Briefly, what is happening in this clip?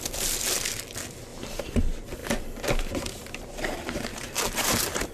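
Plastic trading-card pack wrappers being torn open and crumpled by hand, in irregular crinkling bursts with a few sharp taps.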